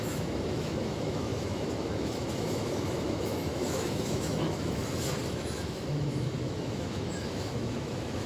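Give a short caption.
Empty GDT ore gondola wagons rolling past at steady speed: a continuous heavy rumble of steel wheels on the rails, broken by sharp clicks and short high squeaks at irregular moments.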